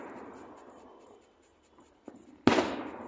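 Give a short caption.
Aerial firework shells bursting.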